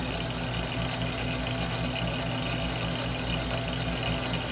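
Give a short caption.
South Bend metal lathe running at low speed, a steady hum from the motor and gear drive with a high whine on top.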